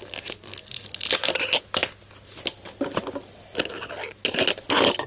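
Stickers being peeled from their paper backing sheet and handled: irregular paper crinkling and tearing with scattered small clicks, louder rustles near the end.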